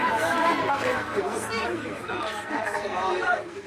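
A group of children's voices chattering and calling out over one another, fading away toward the end.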